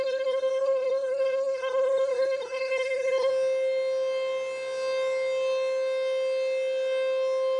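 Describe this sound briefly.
ASC T-128 rotating mechanical siren sounding its steady single-tone alert during a full three-minute test. The pitch holds level while the loudness swells and dips as the horn turns.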